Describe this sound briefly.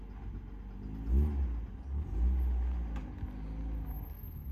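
Small SUV's engine running at low speed while reversing a boat trailer, its pitch rising and falling again and again as the driver works the throttle, over a steady low rumble.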